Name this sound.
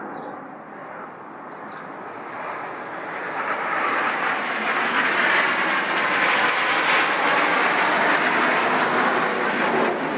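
jet aircraft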